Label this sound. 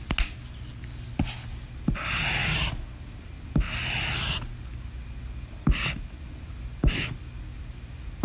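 highlighter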